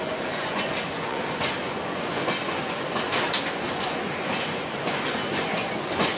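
Shatabdi Express passenger coach running on the track, heard at an open coach door: a steady rumble of wheels on rail with irregular clacks as the wheels cross rail joints.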